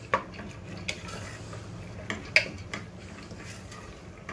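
Wooden spatula stirring soaked chana dal and fried onions in a pressure cooker, with scattered knocks and scrapes against the pot. The loudest knock comes about two and a half seconds in.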